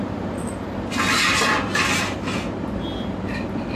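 Steel plates and bowls handled on a floor: a scraping rustle about a second in, a shorter one just after, then a light metallic clink.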